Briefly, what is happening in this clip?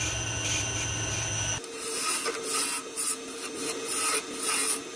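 Wood lathe running, with rubbing and scraping against the spinning wood. The sound changes abruptly several times.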